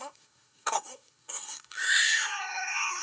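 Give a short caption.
Young baby crying.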